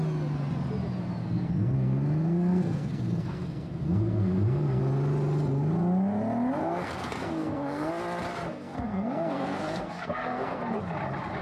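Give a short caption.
BMW E46 drift cars' engines revving hard.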